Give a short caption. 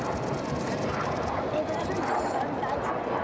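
Jet engines of a formation of KAI T-50B Golden Eagle display jets flying overhead.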